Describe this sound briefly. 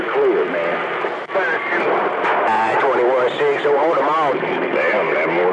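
CB radio receiving distant AM stations on channel 28: garbled, narrow-band voices through the radio's speaker, with a noisy hiss under them.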